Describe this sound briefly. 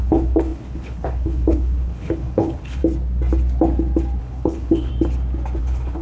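Marker pen writing on a whiteboard.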